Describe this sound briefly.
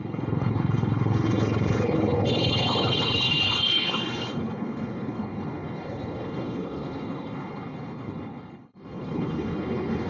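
Highway traffic going past.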